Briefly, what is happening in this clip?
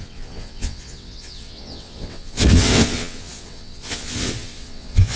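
Forest ground being cleared by hand: a crackling rustle of debris being swept and scraped aside, broken by irregular louder scrapes and knocks.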